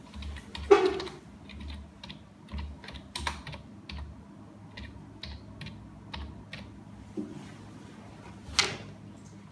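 Computer keyboard being typed on: an uneven string of key clicks as a team name is entered letter by letter, with two louder knocks, one about a second in and one near the end.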